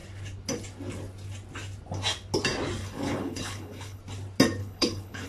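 A metal fork mashing and stirring a tuna-and-tomato filling in a ceramic bowl, scraping and clinking against the bowl in irregular strokes, with two sharp clinks near the end.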